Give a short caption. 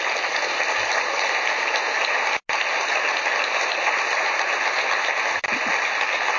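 Audience applauding.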